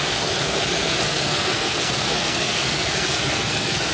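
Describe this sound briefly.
Steam locomotive hauling a freight train past, working with heavy exhaust: a steady, loud rush of exhaust and running gear on the rails.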